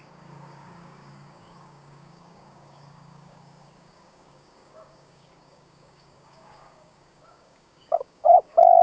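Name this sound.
dove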